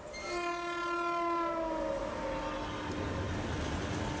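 Indian Railways locomotive horn sounding one long blast that drops in pitch as the train runs past, then gives way to the steady rumble of the coaches passing through the station at speed.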